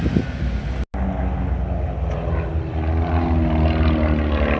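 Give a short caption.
Propeller aerobatic airplanes flying overhead, their engine note sweeping up and down in pitch as they pass, over a steady low drone.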